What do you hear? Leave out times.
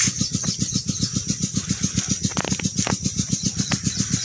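Muddy irrigation water rushing along an earthen field channel, over the steady, rapid thudding of a single-cylinder Peter diesel engine driving the water pump.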